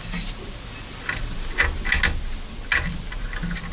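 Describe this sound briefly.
Small metal hardware handled by hand: scattered light clicks and taps as bolts, spacers and shims are fitted to a CNC carriage plate.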